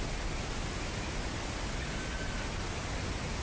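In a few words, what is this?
woodpecker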